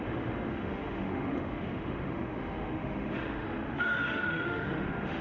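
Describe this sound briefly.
Steady, loud rumbling noise.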